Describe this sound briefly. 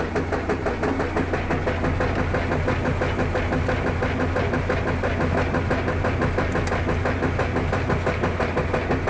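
Top-load washing machine agitating a load in soapy water: a steady low motor hum under a fast, even, rhythmic churning and sloshing.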